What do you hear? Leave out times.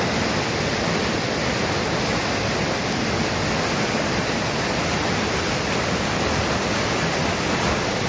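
Whitewater rapids of a mountain river rushing over and between boulders: a loud, steady wash of water noise.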